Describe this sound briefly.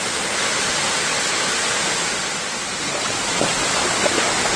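Waterfall pouring in thin streams down a mossy rock face into a pool, a steady rush of falling water.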